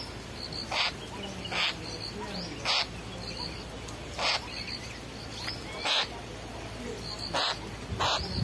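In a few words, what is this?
babbler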